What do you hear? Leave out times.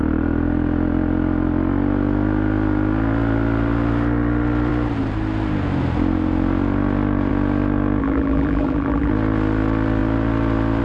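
Off-road vehicle engine running steadily under way, its note rising and falling with the throttle and dipping briefly several times.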